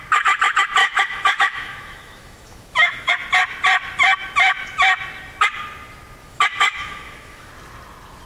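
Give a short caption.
Wild turkey calling loudly: repeated runs of quick, sharp notes, several runs coming back to back with short pauses.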